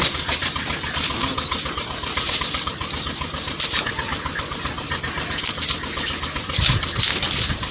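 Light clicks and taps of wire being handled and twisted onto a PVC pipe cage frame, with one sharp click about five and a half seconds in and dull knocks near the end, over a steady background hiss.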